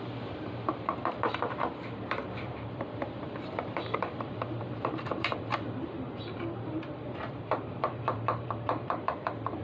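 Knife blade run around the edges of a baked cake in a square metal baking tin, clicking and scraping against the tin's walls in irregular runs of sharp ticks, several a second, with short pauses between runs, to loosen the cake from the tin.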